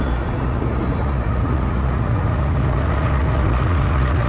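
BNSF diesel freight locomotive passing close by, its engine a steady low rumble over the rolling noise of a train, growing louder over the first few seconds as the locomotive nears.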